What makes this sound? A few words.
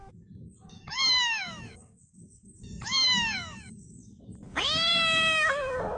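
cat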